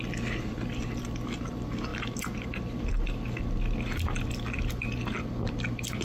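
A person chewing a mouthful of a grilled French-style tacos wrap, faint, with small irregular clicks of the mouth.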